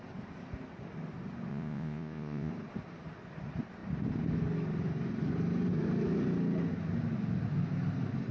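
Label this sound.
rumble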